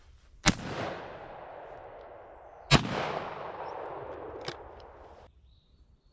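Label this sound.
shotgun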